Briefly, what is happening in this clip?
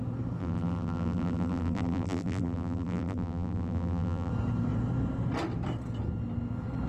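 JCB crawler excavator's diesel engine and hydraulics running steadily, the engine note shifting slightly as the arm and bucket are worked. About a dozen sharp knocks and clanks break through it as the bucket digs into sand and rock.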